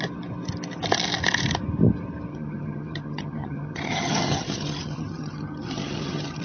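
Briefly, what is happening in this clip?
Clear plastic cup holding a live superb dog day cicada: about four short bursts of scrabbling and rustling against the plastic over a steady low hum.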